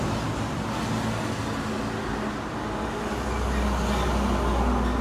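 Steady low rumble and hiss of background noise, the rumble growing stronger about three and a half seconds in.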